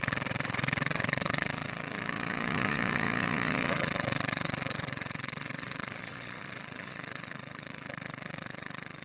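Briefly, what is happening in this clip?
Engine-driven portable rice thresher running, with a steady engine note over the rushing noise of stalks going through the drum.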